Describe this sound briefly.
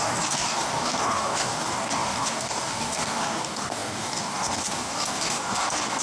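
Hoofbeats of a ridden sorrel Quarter Horse gelding on frozen, snow-covered ground.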